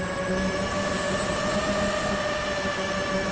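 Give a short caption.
FPV quadcopter's motors and propellers whining, heard from its onboard camera, with rushing air behind.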